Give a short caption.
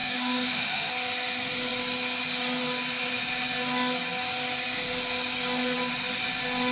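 CNC router spindle running at speed.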